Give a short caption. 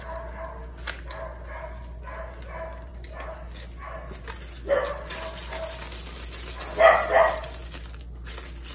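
Short, loud animal calls.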